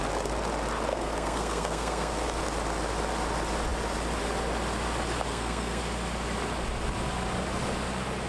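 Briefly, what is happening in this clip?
A truck's Caterpillar 3126 diesel engine running steadily while water falls from the rear spray bar onto gravel.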